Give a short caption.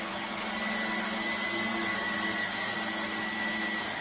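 Dyson cordless stick vacuum running at a steady pitch with a high, even whine.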